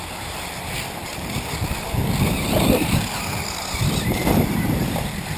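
Wind buffeting the microphone, with low rumbling gusts swelling about two seconds in and again about four seconds in.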